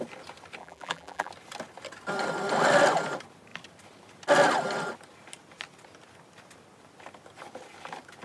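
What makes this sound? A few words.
sewing machine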